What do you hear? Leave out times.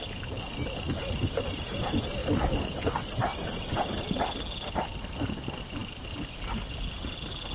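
Night insect chorus.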